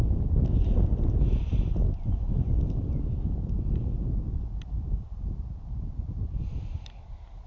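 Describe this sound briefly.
Wind buffeting the camera's microphone.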